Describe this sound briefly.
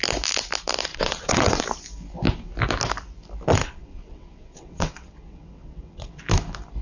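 A clear dried film being peeled and pulled off a rubber ear model with a metal pick: irregular bouts of crackling and tearing with short pauses between them.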